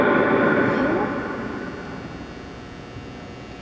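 A public-address announcer's voice echoing through a large indoor stadium and dying away over the first second or so, leaving a low, steady hum of arena room noise.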